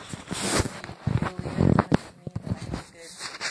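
Handling noise of a phone being repositioned: irregular rustles, rubs and small knocks from fingers close to the microphone.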